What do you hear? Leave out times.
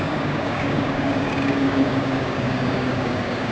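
Newag Griffin EU160 electric locomotive pulling a passenger train into a station and slowing, its traction drive whining in a pitch that falls steadily as it brakes, growing louder as it comes near.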